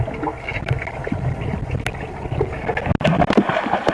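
Muffled, churning water heard underwater as a dog swims down to the bottom of a swimming pool. About three seconds in, the sound turns brighter and louder with water splashing.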